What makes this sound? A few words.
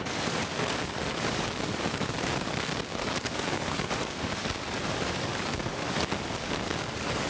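noise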